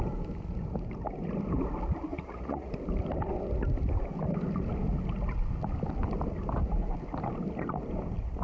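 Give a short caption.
Water rushing and sloshing around an underwater camera held on a pole: a muffled, uneven rumble full of small crackles and clicks.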